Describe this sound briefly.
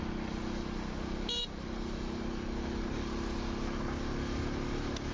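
Small step-through motorcycle engine running steadily as it is ridden along at speed.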